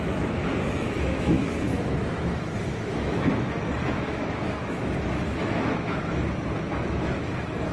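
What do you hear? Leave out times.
Kawasaki R68A subway car running along the track, heard from inside the car: a steady rumble of steel wheels on rail, with a few sharp clacks over the rail joints.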